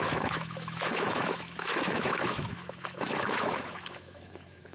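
Pond water splashing and sloshing as a plastic toy is scrubbed and swished by hand, in four short bursts, growing quieter near the end.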